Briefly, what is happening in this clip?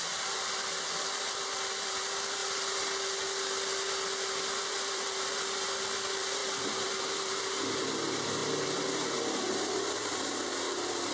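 Electric drill in a drill stand running a hollow core bit slowly into a water-cooled fossil bone, a steady whine.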